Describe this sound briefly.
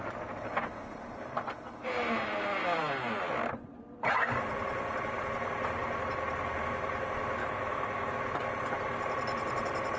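Metal lathe running with a motorcycle wheel chucked, its cutting tool boring out the aluminium-welded, oversized bearing seat of a Yamaha YTX125 wheel hub: a steady machine drone.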